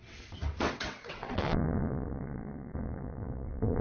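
A wooden box being smashed apart: two sharp knocks, then a loud crash of breaking wood about one and a half seconds in, and another thud near the end.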